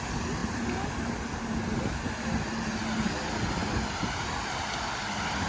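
Wind buffeting the microphone: a steady rushing noise with a gusty low rumble.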